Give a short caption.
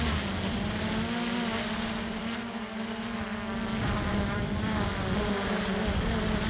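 Motors and propellers of a small camera drone in flight: a steady buzz whose pitch wavers up and down as it manoeuvres, with wind rumbling on the microphone.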